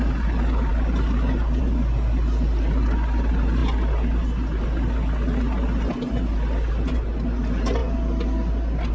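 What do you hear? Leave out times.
Bobcat E42 mini excavator's diesel engine running steadily as the machine works, with a few sharp knocks along the way.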